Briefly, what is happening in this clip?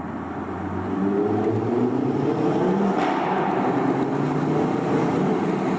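Ford Focus RS with a Stage 1 tune driving through a road tunnel, its engine note rising and falling over rushing wind and road noise.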